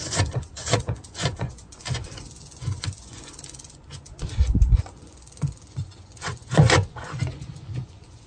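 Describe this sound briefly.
Chef's knife chopping bell peppers on a wooden cutting board: irregular knocks of the blade on the wood.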